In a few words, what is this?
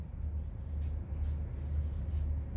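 train doors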